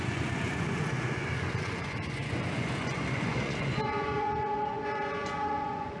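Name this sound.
train horn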